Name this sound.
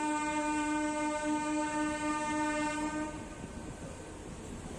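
train horn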